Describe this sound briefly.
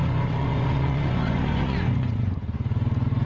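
Quad bike (ATV) engine running under way.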